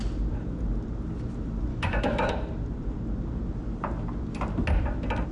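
Clicks and light metallic rattles from hands moving the corrugated flexible water lines and fittings on top of a water heater, in two short clusters about two and four and a half seconds in, over a steady low hum.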